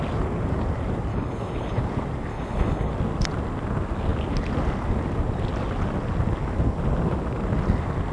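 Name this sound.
wind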